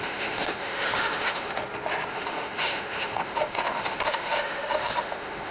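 Stiff cardstock being handled, bent and slotted together: rustling and crinkling with small clicks and taps, one sharper click about three quarters of half a second in and a flurry of quick ticks near the middle. A faint steady hum runs underneath.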